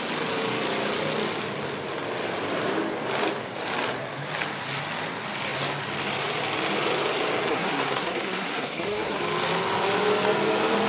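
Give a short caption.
Engines of several demolition-derby cars revving and running together as they ram one another, their pitch rising and falling, with a few sharp crashes now and then.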